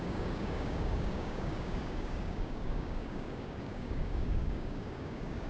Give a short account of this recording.
Multiple recordings taken at various points along the beach. The Anne river enters the sea here; it can be heard at the start of the recording. Towards the end can be heard the sound of the waves sloshing beneath a concrete grille at the western end of the beach.